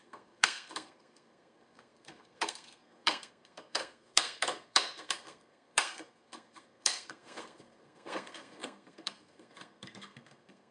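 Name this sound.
laptop case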